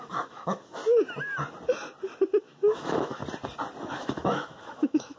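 Dog whining in many short, wavering cries, with panting and the rustle and knock of its scrambling. It is whining at a cat perched just out of its reach.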